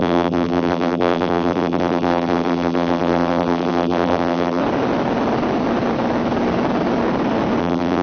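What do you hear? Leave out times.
Antonov An-2 biplane's nine-cylinder Shvetsov ASh-62 radial engine and propeller at takeoff power, heard from inside the cabin. It is a loud, steady drone through the takeoff roll and lift-off.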